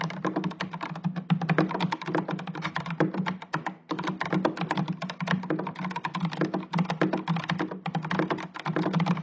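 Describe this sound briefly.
Continuous typing on an NCR80 mechanical keyboard with stock, unlubed Strawberry Jelly tactile switches, a carbon fiber plate, case foam and PBT Cherry-profile keycaps: a dense stream of keystroke clacks with a few short pauses.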